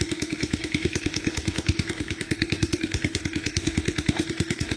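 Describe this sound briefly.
Small engine of a water pump running steadily, with rapid even firing pulses and no change in speed.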